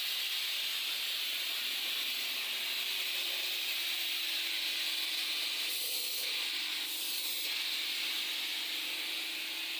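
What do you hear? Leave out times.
Gravity-cup spray gun hissing steadily as it sprays clear coat onto a car body.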